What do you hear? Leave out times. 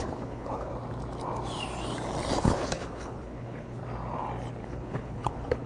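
A man biting and chewing food close to the microphone, in soft irregular mouthfuls with a few light clicks.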